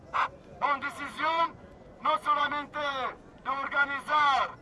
Speech done by a Morocco activist along the spanish revolution of the 15th of may. This is something it has taken place in Barcelona, but it must happen everywhere.